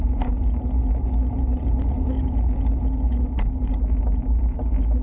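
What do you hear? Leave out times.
Wind rumbling on the microphone of a camera moving along a city street, with a steady low hum underneath. A few sharp ticks stand out over it.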